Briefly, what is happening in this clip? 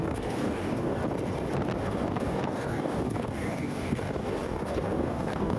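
Steady wind rushing over the microphone of a camera on a moving motorcycle, mixed with road and engine noise.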